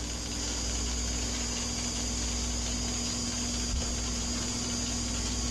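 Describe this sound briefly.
Lego Mindstorms cable car's electric motor and gears whirring steadily as it drives itself along its cable.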